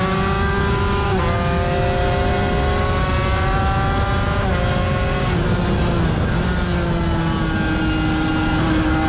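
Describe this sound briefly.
Aprilia RS250's two-stroke V-twin racing engine at speed, heard onboard.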